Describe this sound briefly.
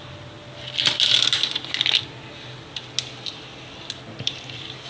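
Silicone spatula scraping and spreading brownie batter over baking paper in a tray, and against the mixing bowl, in short bursts of scraping and light tapping.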